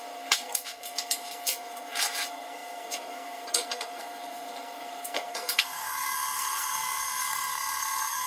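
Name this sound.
line boring machine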